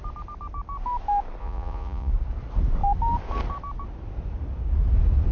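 Paragliding variometer beeping in a thermal. Quick high beeps step down in pitch and stop about one and a half seconds in, as the lift fades. About three seconds in they start again, stepping up in pitch as the climb picks up, over a low rumble of wind on the microphone.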